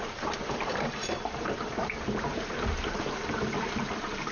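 Hot peanut oil in an electric turkey fryer sizzling and crackling steadily under a freshly fried whole chicken draining in the raised basket.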